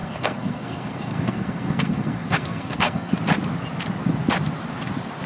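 Footsteps on pavement, short sharp clicks roughly every half second, over a low steady outdoor rumble.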